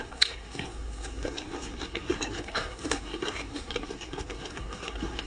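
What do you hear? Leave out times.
Close-miked eating: crunching and chewing of skewered green vegetables, with many wet mouth clicks and smacks throughout.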